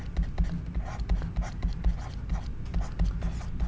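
Pen stylus scratching and tapping on a drawing tablet as words are hand-written, a run of short faint ticks and strokes.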